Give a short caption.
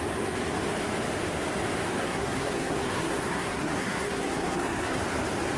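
Steady rush of river water pouring over rocks at a waterfall.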